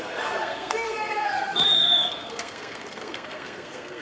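Arena crowd hubbub: many overlapping voices with no clear words. There is a sharp knock about a second in and a short high tone about two seconds in, after which the sound grows a little quieter.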